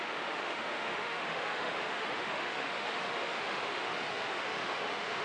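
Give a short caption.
Shallow mountain river rushing over boulders in small rapids: a steady, even noise of whitewater.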